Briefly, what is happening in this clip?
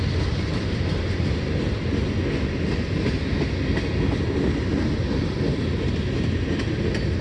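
Freight cars of a CSX mixed freight train (boxcars, gondolas and tank cars) rolling past: a steady rumble of steel wheels on rail, with occasional clicks.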